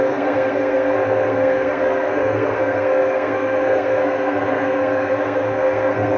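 CNC diode laser cutter running a cut in its exhaust-vented enclosure: a steady mechanical hum with a few held tones, from the exhaust fan and the machine's motors.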